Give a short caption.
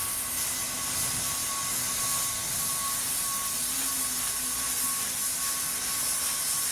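Hand-held hot-air plastic welder blowing steadily while heat-welding TPO roofing membrane: an even rush of hot air with a faint, steady motor whine.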